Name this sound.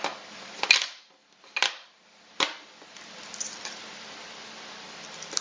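wood handling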